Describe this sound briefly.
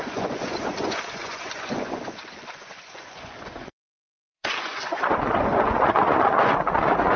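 Wind rushing over the microphone of a camera on a moving bicycle, mixed with the rumble of the ride over a bumpy forest dirt track.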